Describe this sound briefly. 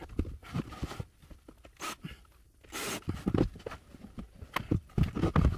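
Irregular knocks and clatter as a cordless drill and wooden panels are handled inside a wooden cupboard.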